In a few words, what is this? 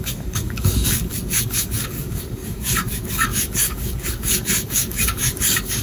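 sponge brush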